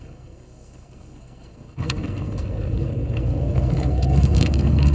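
Car driving, with a low engine and road rumble. It jumps sharply louder about two seconds in and keeps getting louder toward the end.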